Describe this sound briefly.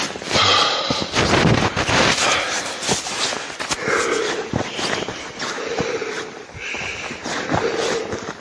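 A man's heavy breathing as he hurries uphill on foot.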